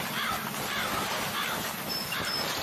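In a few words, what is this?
crow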